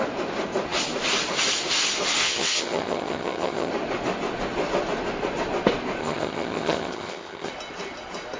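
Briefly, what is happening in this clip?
Steam tram train running along the track, heard from a carriage, with clicks over rail joints.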